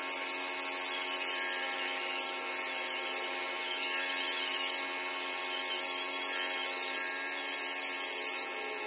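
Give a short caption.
Hand-held wet stone polisher running steadily while polishing a granite sink cutout edge, a whine whose high pitch wavers as the pad is pressed against the stone.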